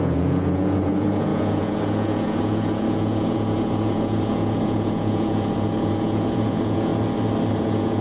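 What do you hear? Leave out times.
Aero Commander's twin piston engines and propellers heard from inside the cockpit.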